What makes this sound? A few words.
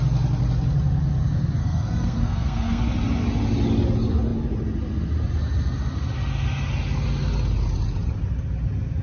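car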